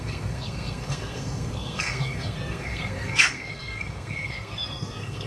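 Small songbirds chirping and singing, many short rising and falling notes, over a low steady rumble. A single sharp click about three and a half seconds in is the loudest sound.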